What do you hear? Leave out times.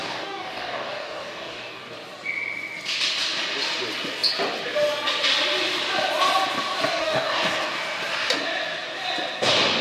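Youth ice hockey play: sharp knocks of sticks and puck against the ice and boards, several times.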